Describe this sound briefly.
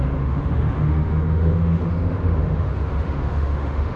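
Outdoor street traffic noise.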